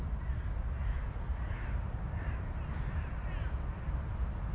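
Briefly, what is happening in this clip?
Birds calling.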